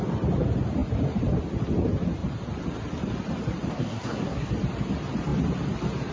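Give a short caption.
Heavy rain falling steadily with deep rumbles of thunder.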